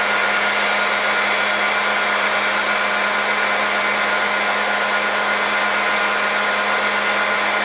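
Belt grinder running steadily with an even hum and hiss, grinding the Scandi bevel on a hardened knife blade in slow, light passes that keep the edge from burning.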